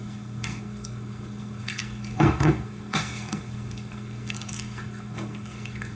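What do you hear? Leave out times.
Scotch whisky poured from glass bottles into shot glasses, with several sharp knocks of bottles and glasses set down on a table.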